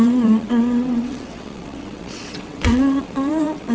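A woman humming a short tune in two phrases, with a brief low thump as the second phrase begins.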